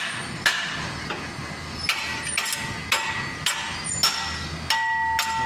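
A hammer striking metal, about ten blows at roughly two a second with a short pause after the first few, the last one followed by a clear ringing tone for about a second near the end.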